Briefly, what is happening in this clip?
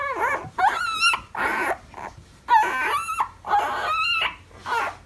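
Week-old Entlebucher puppies whimpering and squeaking.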